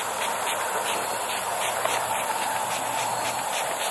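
Scent-eliminator spray being sprayed onto a hunter's clothing: a steady hiss.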